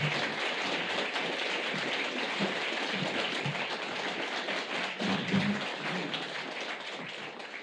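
Audience applauding, a dense patter of many hands clapping at the end of a lecture, fading out over the last two seconds.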